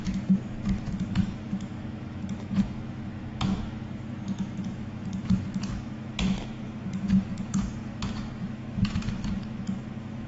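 Computer keyboard keys and mouse buttons clicking irregularly, a few clicks a second, as Blender editing shortcuts are worked, over a faint steady low hum.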